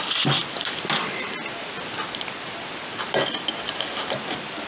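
A few light metal clinks and taps of a Polaris 350 two-stroke crankshaft with its oiled bearings being fitted into the crankcase half, bunched in the first second or so, then one sharp click a little past three seconds.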